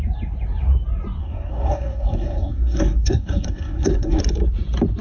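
Small ratchet wrench working the nut of a brass battery terminal clamp to disconnect the battery: several sharp metallic clicks and clinks, a few tenths of a second apart, from about three seconds in, over a low steady hum.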